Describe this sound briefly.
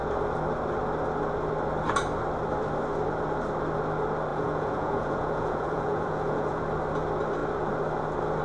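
A steady mechanical hum.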